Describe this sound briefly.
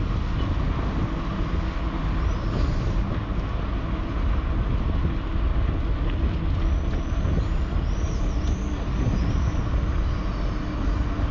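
Steady rumble of a bicycle ride: wind buffeting the microphone and tyres rolling over the street surface.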